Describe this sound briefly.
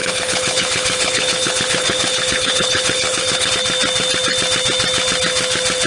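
Four-valve Lego vacuum engine running fast on suction from a vacuum cleaner: its Lego pistons, valves and chain-driven camshafts clatter in a rapid, even rattle over the vacuum cleaner's steady whine.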